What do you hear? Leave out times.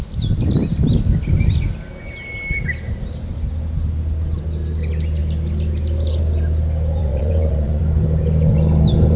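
Small birds chirping and twittering.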